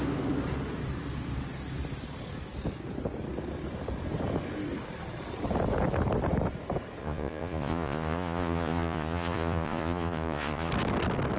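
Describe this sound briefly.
Riding on a motorcycle.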